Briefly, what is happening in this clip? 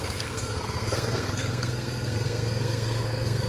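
Low, steady hum of a small engine running, with a fine even pulsing to it.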